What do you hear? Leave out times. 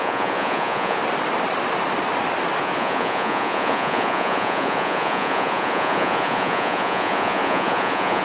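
A stony river rushing steadily.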